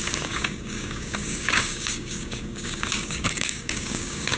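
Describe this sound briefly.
Newspaper pages handled and turned by hand: newsprint crinkling and rustling.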